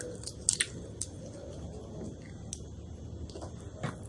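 Peanuts being shelled by hand: faint, sharp cracks and clicks of the shells splitting between the fingers, several close together in the first second or so, then one more about two seconds later and another near the end.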